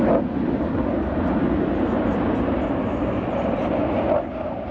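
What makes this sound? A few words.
jet aircraft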